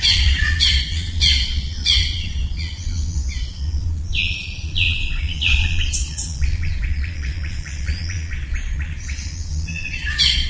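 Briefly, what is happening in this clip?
Birds chirping: runs of short, high, falling notes repeated many times.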